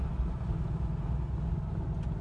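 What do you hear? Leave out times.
Car engine and tyre noise heard from inside a moving car's cabin, a steady low drone.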